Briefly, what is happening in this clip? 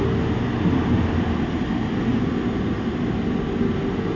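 Steady low mechanical hum and rush of running machinery, like a fan, with a few faint steady tones and no change throughout.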